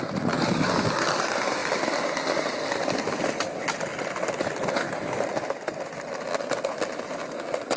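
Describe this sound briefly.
Skateboard wheels rolling on concrete and asphalt, with sharp clacks as the board strikes the ground on tricks and landings, in several short clips that start and stop abruptly.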